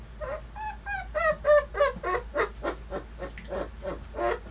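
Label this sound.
puppy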